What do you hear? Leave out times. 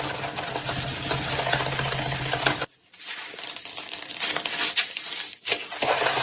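Wet scrubbing of a ceramic sink with a soapy sponge in a rubber-gloved hand, with the sponge squishing foam, over a steady low hum.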